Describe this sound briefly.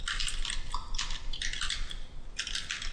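Typing on a computer keyboard: a quick run of keystrokes.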